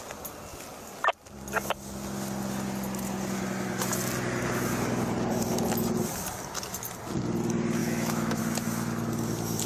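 Police SUV engine idling, a steady low hum, with a sharp click about a second in and a brief dip in the hum about two-thirds of the way through.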